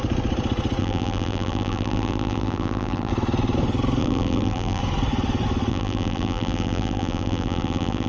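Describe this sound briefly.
Husqvarna FE350 dirt bike's single-cylinder four-stroke engine running steadily on the move.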